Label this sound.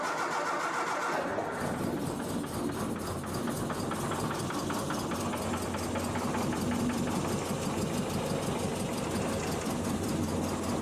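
car engine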